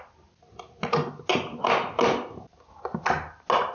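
Small metal ring spanner tightening a nut on a threaded stud in a particleboard furniture panel: a string of sharp metal clicks and taps in short clusters, with brief pauses between turns.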